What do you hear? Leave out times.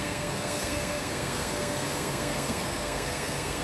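Cellophane film slitting and rewinding machines running steadily, with clear film feeding over the rollers onto rolls. It is an even mechanical noise with a few faint steady whines in it.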